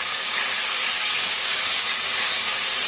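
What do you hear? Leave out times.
Pieces of carp (pona fish) frying in hot oil in a kadai, sizzling and crackling steadily.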